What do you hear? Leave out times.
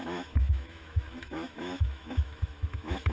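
Big-bore 2012 KTM 85 SX two-stroke dirt bike engine revving up and falling back over and over as it is ridden hard. Strong low thumps come through at irregular intervals.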